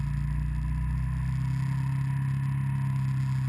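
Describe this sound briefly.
Motorcycle engine running under way.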